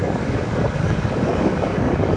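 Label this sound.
wind noise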